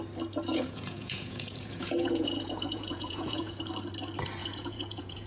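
Thin stream of water from a faucet running steadily into a large plastic water jug.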